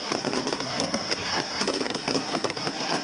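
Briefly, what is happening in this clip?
Aerial fireworks display with many shells bursting over one another: a dense, unbroken run of bangs and crackling.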